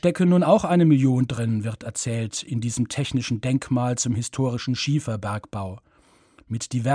lehesten - staatsbruch
Produktion: Deutschlandradio Kultur/Norddeutscher Rundfunk 2009
Germany